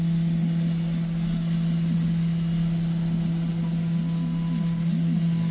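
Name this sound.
milling machine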